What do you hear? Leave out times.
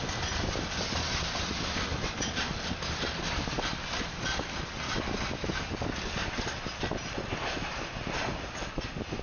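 Freight wagons of a shunting train behind a ChME3 diesel shunter rolling along the station tracks, wheels clicking and knocking over rail joints in a steady, dense rumble.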